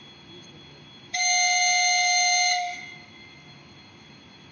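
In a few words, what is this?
train horn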